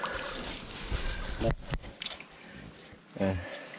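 Trap netting being handled in shallow muddy water, with low rustling, two sharp knocks in quick succession about two seconds in, and a short grunt-like voice near the end.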